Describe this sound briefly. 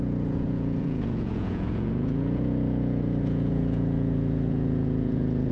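Motorcycle engine heard from the rider's own bike while riding at speed, with a rush of wind noise underneath. The engine note shifts up and down several times.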